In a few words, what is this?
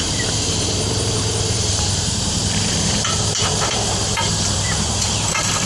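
ratchet wrench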